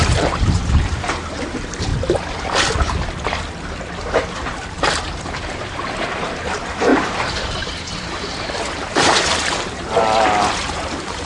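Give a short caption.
Sea water lapping and sloshing among concrete tetrapods, with scattered sharp splashes.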